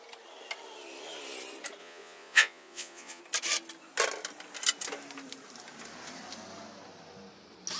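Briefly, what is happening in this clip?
Scattered clicks, taps and rustles of hands working the wire harness and plastic connectors inside a stripped microwave oven.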